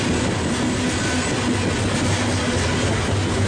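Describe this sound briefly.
Norfolk Southern coal train's hopper cars rolling past close by: a steady rumble and clickety-clack of steel wheels on the rails.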